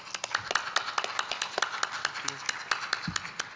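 A small group clapping: sharp, separate claps at about seven or eight a second with uneven spacing, thinning out near the end.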